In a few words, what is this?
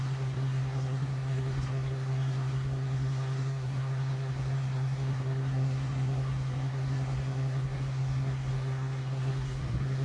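boat motor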